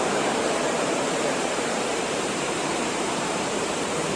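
Steady hubbub of a spectator crowd in an indoor sports hall, blurred into an even wash of noise with no single voice standing out.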